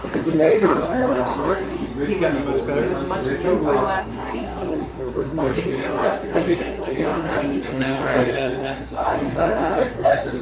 neoscenes: dinner with B&A